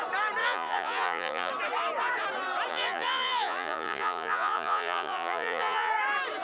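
Large crowd of men shouting over one another, loud and unbroken, as protesters jostle with police.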